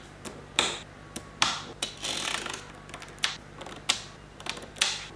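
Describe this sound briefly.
Small magnetic balls clicking and snapping together as strips of them are pushed into place by hand: irregular sharp clicks.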